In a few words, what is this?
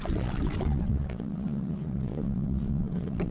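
wind and water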